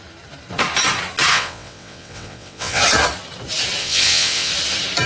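A spatula stirring and scraping paneer and gravy in a metal kadhai, with a few sharp clinks against the pan about a second in. The wet masala sizzles in a steady hiss over the high flame near the end.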